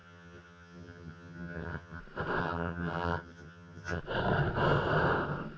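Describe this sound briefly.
Water lapping and splashing against a stand-up paddleboard's hull, with wind on the microphone and occasional knocks.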